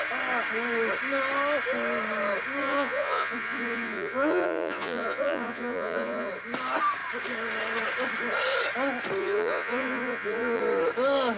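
A man laughing hysterically without words, in repeated bouts that rise and fall in pitch.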